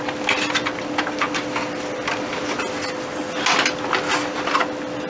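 Light scattered clicks and taps from hands handling a Dish 722 satellite receiver's chassis and front bezel while trying to pry the bezel off, with a quick run of sharper clicks about three and a half seconds in. A faint steady hum lies underneath.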